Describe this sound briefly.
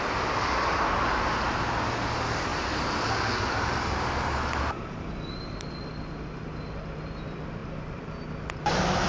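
City street traffic noise, cars passing on the road.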